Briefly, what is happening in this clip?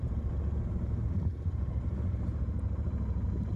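Royal Enfield Continental GT 650's parallel-twin engine running steadily as the motorcycle is ridden at low speed.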